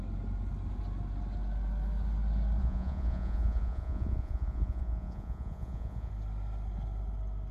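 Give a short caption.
Volvo wheel loader's diesel engine running under load as the machine drives and lifts, its note rising and falling.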